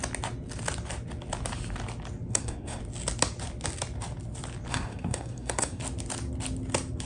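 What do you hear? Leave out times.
Scissors cutting through a thick stack of folded paper lunch bags: repeated short snips at an uneven pace, with the paper crinkling as it is held and turned.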